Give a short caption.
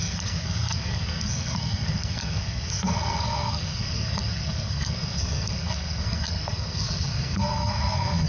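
Outdoor forest ambience: a steady high-pitched drone.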